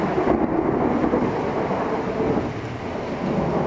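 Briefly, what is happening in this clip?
Thunder over steady rain.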